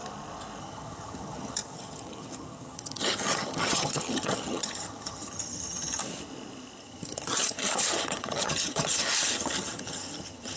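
Paper pages of a printed instruction booklet being handled and turned, crisp rustling in two bouts, the louder one near the end.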